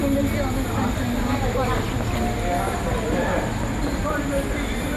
Shihfen Train Station, New Taipei City - On the platform
New Taipei City, Taiwan